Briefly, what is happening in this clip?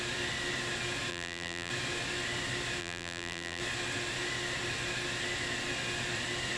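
Steady drone of wire-plant machinery: a constant low hum with a high whine that wavers up and down in a regular rhythm.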